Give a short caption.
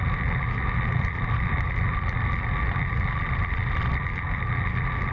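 Wind rushing over the microphone of a bicycle-mounted camera while riding at speed, a loud, steady rumble with no breaks.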